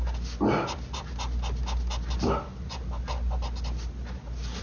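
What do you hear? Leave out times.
A dog panting, with the faint scratch of a felt-tip marker on paper.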